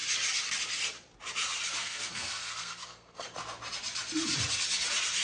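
Hand-sanding of cured fibreglass laminate: three long rasping passes of abrasive over the joint with the previous day's layer, a light denib before more resin goes on.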